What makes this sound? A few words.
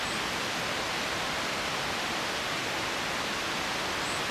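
noise hiss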